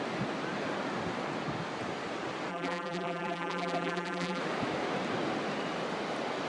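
Steady rush of surf on a beach, with wind buffeting the microphone.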